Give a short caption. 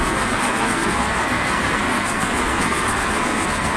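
Steady hiss of background noise, with the faint scratching of a crayon being rubbed back and forth on paper.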